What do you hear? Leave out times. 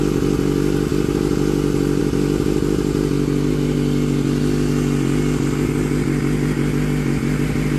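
2024 Kawasaki Ninja ZX-6R's 636 cc inline-four engine idling steadily through an aftermarket M4 exhaust.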